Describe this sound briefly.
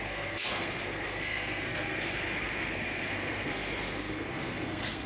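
Steady outdoor rumble of wind and open water across the microphone, with a few sharp clicks and taps as a fishing hook and rig are handled while a small codling is unhooked.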